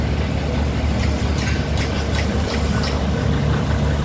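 A heavy engine running steadily with a low hum, with several light clicks or knocks through the middle.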